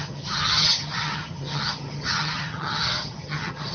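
Magic Eraser melamine foam sponge scrubbing back and forth on a greasy wooden desktop, a rhythmic swishing rub at about two strokes a second.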